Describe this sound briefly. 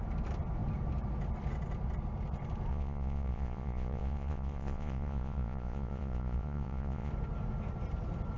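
An old van's engine running steadily at low speed, heard from inside the cab as a continuous low rumble.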